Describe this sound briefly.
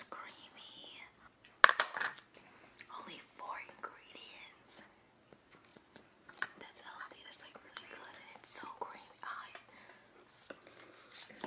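Two people talking in whispers and low voices while eating, with small clicks of a spoon against a plastic ice cream tub.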